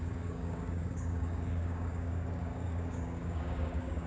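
Steady low hum with several constant tones, and a few short, faint, high chirps about a second in and again about three seconds in.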